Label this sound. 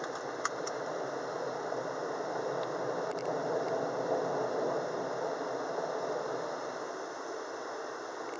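car wash dryer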